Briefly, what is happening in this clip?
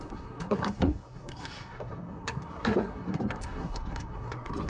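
Water sloshing and splashing in a boat's livewell as a small dip net is worked in it, with several sharp knocks from hatch lids and gear on the fibreglass deck and a faint steady hum underneath.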